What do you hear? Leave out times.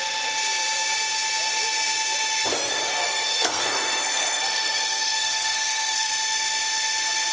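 Steady high-pitched whine of a hydraulic pump pressurising a Boeing 737's hydraulic system, which powers its flaps, spoilers and thrust reversers.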